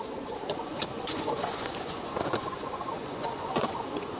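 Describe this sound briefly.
About ten light clicks and knocks, irregularly spaced, like small hard objects being handled and set down.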